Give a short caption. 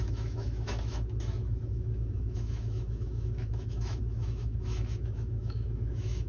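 Light scraping, rustling and small knocks as a foam RC model plane fuselage is handled and turned over, over a steady low hum.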